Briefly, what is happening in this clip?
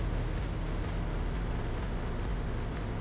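Steady road noise from a vehicle on the move: engine rumble and tyre noise over a rough dirt road, with wind on the microphone.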